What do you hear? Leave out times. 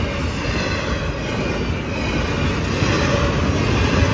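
Double-stack intermodal well cars of a freight train rolling past at a grade crossing: a steady rumble of steel wheels on rail, with faint wavering high-pitched wheel squeal over it.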